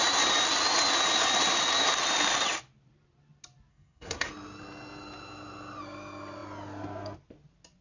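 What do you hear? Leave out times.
AEG Caffè Silenzio bean-to-cup espresso machine running a brew cycle: a few short motor runs.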